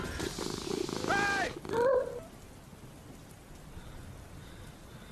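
Domestic cat dubbed in place of the T-rex: a steady hiss of rain, two short cat calls about a second and two seconds in, the second one loud, then a quieter cat purr.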